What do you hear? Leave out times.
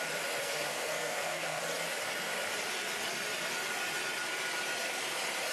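PFT Ritmo L plastering machine spray rig running, with compressed air and render going through the spray line: a loud, steady hiss with a faint low hum.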